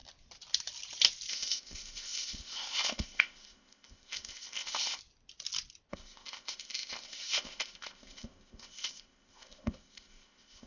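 Plastic wrapping being torn and crinkled off a sealed box of trading cards, with cardboard and foil card packs handled as the box is opened and emptied. The crinkling runs in long stretches with sharp clicks and snaps between them.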